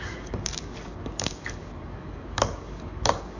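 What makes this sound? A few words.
slime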